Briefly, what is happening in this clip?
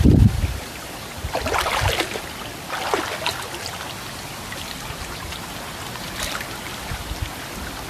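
Shallow water splashing and trickling as a person wades and handles a woven bamboo fish trap, with scattered small splashes and knocks.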